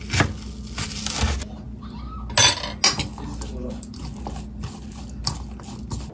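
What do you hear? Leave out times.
Irregular knocks and clinks of kitchen utensils on a knife and cutting board.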